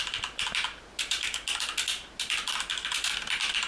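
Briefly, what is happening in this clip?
Typing on a computer keyboard.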